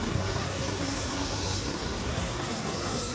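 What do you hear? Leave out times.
US Coast Guard HH-65 Dolphin twin-turbine helicopter hovering low just after lift-off: steady rotor and turbine noise with a thin high whine on top.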